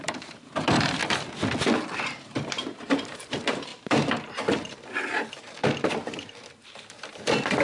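A string of knocks and thunks from a window air conditioner unit being shifted and set into a window frame. The loudest come about one and two seconds in and near the end.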